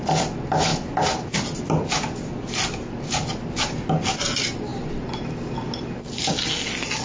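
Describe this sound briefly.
Chinese cleaver chopping scallions on a bamboo cutting board.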